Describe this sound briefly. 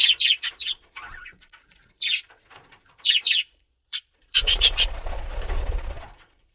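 Pet budgerigars chirping in short, scattered calls.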